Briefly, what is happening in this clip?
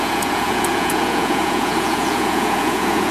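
Diesel engine of a loaded ten-wheel dump truck running as the truck approaches on a dirt road, growing louder.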